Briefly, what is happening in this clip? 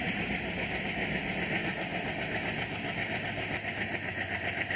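ALCO diesel locomotive hauling a passenger train, its engine and the rail noise growing steadily louder as it approaches.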